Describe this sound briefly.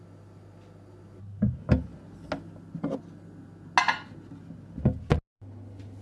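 Knocks and clinks of a bottle and glass being handled.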